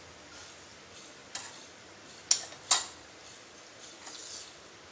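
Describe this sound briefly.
Stainless-steel kitchenware clinking and rubbing as jaggery syrup is poured from a steel bowl into a steel mesh strainer, with a few sharp clinks.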